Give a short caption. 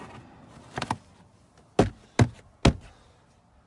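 WeatherTech molded rubber car floor mat being worked into place in the footwell.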